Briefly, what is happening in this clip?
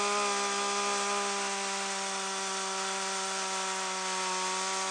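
Small two-stroke petrol chainsaw running at high revs while cutting pecan limbs.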